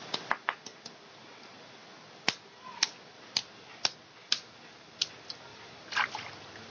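Sharp, crisp snaps, about two a second, as fresh green leaf stalks are broken by hand, over the steady rush of a shallow stream.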